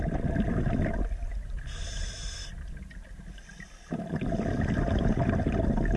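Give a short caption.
Underwater sound picked up by a submerged camera: a steady muffled rumble of water and movement.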